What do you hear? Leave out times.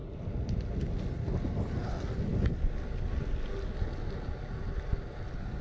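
Wind buffeting the microphone of a handlebar-mounted camera on a moving bicycle, a steady low rush, with scattered sharp clicks and knocks.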